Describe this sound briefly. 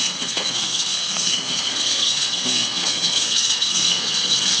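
John Deere 3020 tractor pulling a John Deere 336 square baler, the machinery running steadily under a continuous high-pitched squeal.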